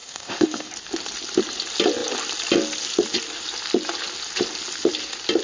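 Chopped shallots sizzling in hot ghee in a metal pot while a ladle stirs them, knocking against the pot about twice a second with a short metallic ring each time.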